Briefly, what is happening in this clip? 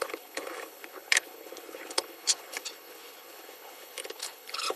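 Small handling noises.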